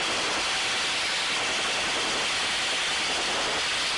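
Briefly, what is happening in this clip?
Helicopter noise heard over the crew intercom: a loud, steady hiss with no break.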